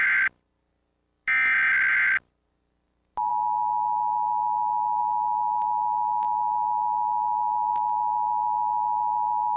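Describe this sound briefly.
Emergency Alert System test.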